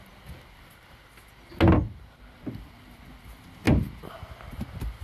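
Spray-lined deck hatch lids on an aluminum bass boat being shut: two sharp thuds about two seconds apart, each ringing briefly.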